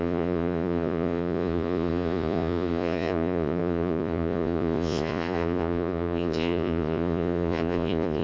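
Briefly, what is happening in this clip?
Steady engine and road noise inside the cabin of a vehicle driving on a rough dirt road, with short bursts of voices a few times.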